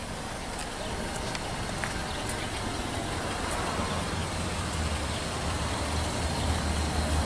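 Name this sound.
outdoor ambience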